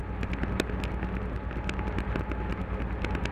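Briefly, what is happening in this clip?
Class 731 diesel locomotive's engine running steadily, heard from inside the cab while it pushes a heavy freight train as a banker, with many short sharp clicks and crackles over the drone.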